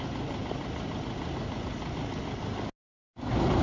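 Diesel engine of a tractor-based backhoe loader running steadily. The sound drops out for a moment about two and a half seconds in and comes back louder.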